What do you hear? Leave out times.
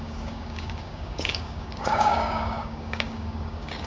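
Handling noise from a phone moved around close to the trike: rustling and scattered light clicks.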